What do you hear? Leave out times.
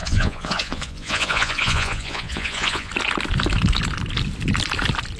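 White domestic ducks quacking while they dabble and splash with their bills in a tub of water, feeding on mealworms thrown in. The splashes come as many short, irregular sounds.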